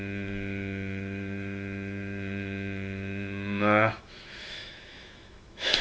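A man humming a long, steady "hmmm" while thinking, the pitch sinking slightly, cut off about three and a half seconds in. Faint breathing follows.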